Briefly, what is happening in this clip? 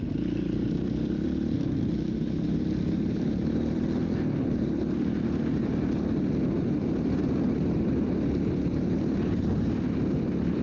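Yamaha Warrior 350 quad's single-cylinder four-stroke engine running steadily while the quad is ridden along a dirt track.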